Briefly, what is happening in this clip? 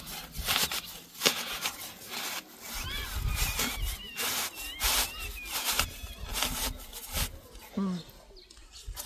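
Steel trowel scraping and smoothing wet concrete on a cast slab, in a long run of short scraping strokes.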